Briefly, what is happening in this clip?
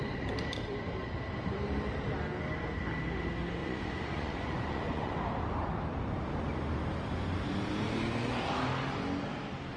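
Fukui Railway F1000 'Fukuram' low-floor tram pulling away along street track.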